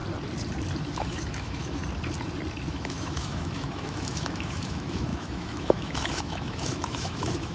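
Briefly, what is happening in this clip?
A few separate sharp chops of a meat cleaver through fish into a wooden stump.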